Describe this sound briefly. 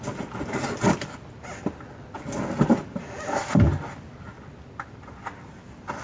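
Hatchet splitting firewood into kindling.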